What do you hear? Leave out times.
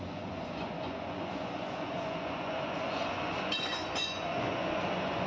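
A loud, steady mechanical drone from a running machine or engine.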